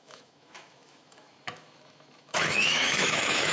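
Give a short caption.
A few light knocks and clinks.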